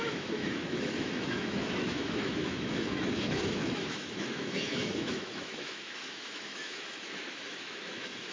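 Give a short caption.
Loaded coal hopper cars rolling past on the rails in a steady, loud rumble, with steel wheels squealing in short high-pitched spells several times.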